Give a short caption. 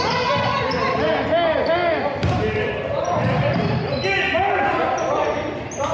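Sounds of a basketball game echoing in a large gym: voices calling and shouting across the hall, with a basketball bouncing and knocking on the hardwood floor now and then.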